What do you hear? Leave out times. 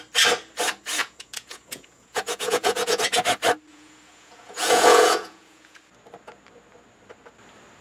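Ryobi cordless drill driving screws into a car's steel bumper reinforcement.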